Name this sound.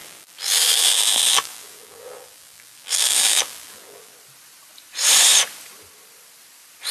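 vaping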